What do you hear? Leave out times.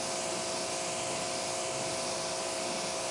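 Greenworks GPW2000-1 electric pressure washer spraying: a steady motor-pump whine over the hiss of the water jet.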